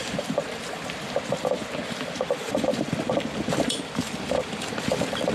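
Footsteps on a dirt trail with irregular clicks and knocks from a loaded mountain bike being pushed, over a faint rush of river water.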